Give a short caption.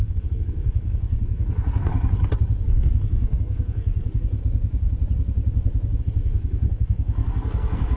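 Motorcycle engine running under way on a rocky dirt trail, with a steady low rumble underneath.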